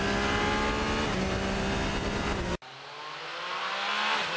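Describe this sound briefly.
Motorcycle engines revving hard as bikes accelerate past.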